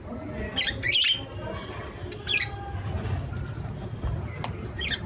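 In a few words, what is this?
budgie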